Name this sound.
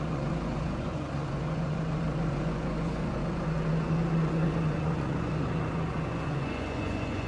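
engine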